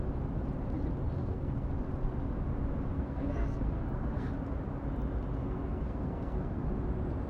cologne, main station, vorplatz, mittagsglocken - night ambience on square
Cologne main station, main square night ambience
(Sony PCM D50, internal mics)